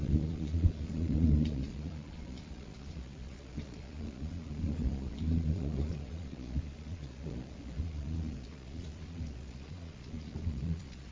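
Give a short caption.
Thunder rumbling over steady rain. Several low rolls come and go.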